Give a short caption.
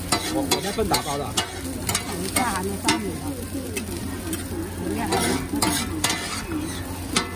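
Metal spatula scraping and clacking against a flat griddle as egg fried rice is stir-fried, over a steady sizzle. The strikes come thick and fast for most of the stretch.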